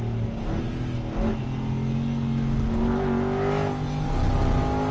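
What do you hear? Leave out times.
Aston Martin GT4 race car's V8 engine heard from inside the cockpit at racing speed.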